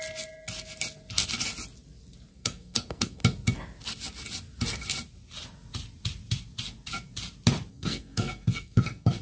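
A hand-held stone grinding whole chilies, shallots, candlenuts and andaliman pepper on a flat stone slab (batu giling): repeated scraping, crunching strokes, about three a second from about two and a half seconds in, with quieter rubbing before.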